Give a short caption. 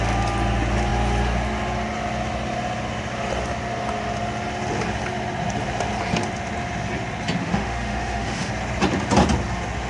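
Komatsu skid steer's diesel engine running under shifting load as its grapple tears into an old camper.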